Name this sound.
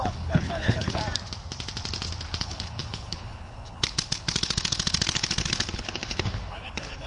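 paintball marker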